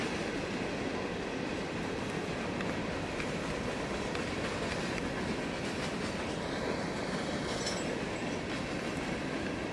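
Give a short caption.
Empty freight hopper cars of a coke train rolling past, steel wheels clacking over the rail joints in a steady, loud rush of rail noise.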